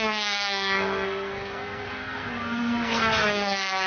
Unnamed Road, Derby, UK - British Motorcycle Grand Prix 2004 ... 125 race(contd) ...
British Motorcycle Grand Prix ... 125 race (contd) ... one point stereo mic to minidisk ...